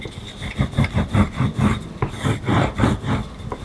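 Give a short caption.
Wooden rolling pin rolled back and forth over firm cookie dough, riding on metal guide bars.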